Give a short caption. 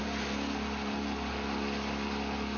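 Boat's outboard motor running at one steady speed, a constant hum of several even tones.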